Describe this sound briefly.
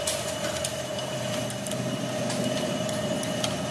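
A steady mechanical hum with a high whine runs throughout. Scattered sharp metallic clicks and taps come from hand tools on the motorcycle's engine casing and bolts.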